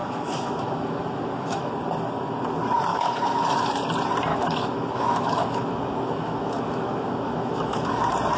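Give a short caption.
Water running from a faucet as a steady rush.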